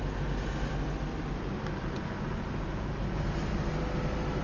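A car in motion, heard from inside the cabin: a steady rumble of engine and tyre noise.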